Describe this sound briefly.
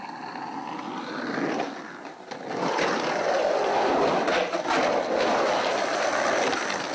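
Skateboard wheels rolling over rough concrete.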